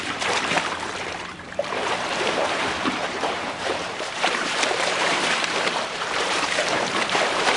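Water splashing from a swimmer doing front crawl in a pool, arms striking the water with each stroke. The splashing is continuous, with a short lull about one and a half seconds in.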